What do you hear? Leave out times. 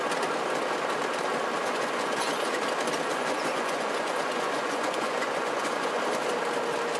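Locomotive running steadily, heard from inside the cab: a loud, unbroken mechanical hum and rattle that holds level throughout.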